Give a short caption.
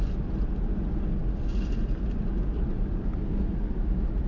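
Car driving on a road: a steady low rumble of road and engine noise, with a few faint ticks.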